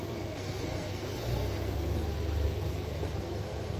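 Steady low room hum with a faint even hiss, swelling slightly in the middle, with no distinct events.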